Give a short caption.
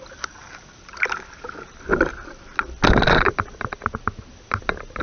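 Water splashing and irregular knocks and bumps of gear against an inflatable boat's rubber hull as a spearfisher comes aboard from the water.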